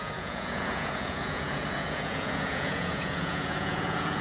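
Engines of several race cars racing around the track, a loud steady drone.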